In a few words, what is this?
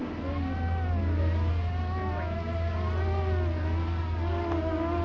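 drone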